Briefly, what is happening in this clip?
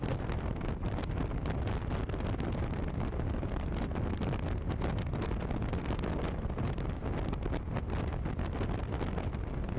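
Steady wind and road noise of a car driving at highway speed, with wind buffeting the microphone.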